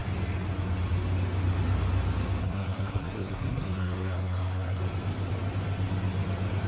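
Steady low hum under an even rushing noise, with no distinct events.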